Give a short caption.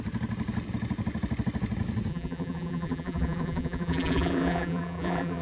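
Honda Navi's 109cc single-cylinder four-stroke engine running through a new-version Vance & Hines exhaust: idling.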